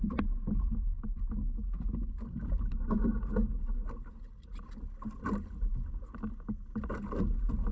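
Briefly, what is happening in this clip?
A small boat's motor runs steadily.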